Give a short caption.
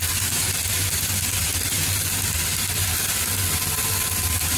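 N gauge model train, a TOMIX E231 series 0 set, running on its track: a steady fine crackling rattle of the small wheels on the rails with a low hum underneath.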